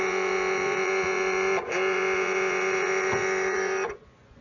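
Tascam Portastudio 464 cassette deck giving a loud steady buzz when play is pressed. The buzz breaks off for an instant about two seconds in, starts again, and cuts off suddenly near the end. It is the strange noise of the deck's loading mechanism, as if something in it were stuck.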